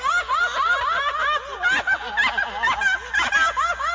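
High-pitched comic laughter in quick, short syllables, about four a second, keeping on without a break.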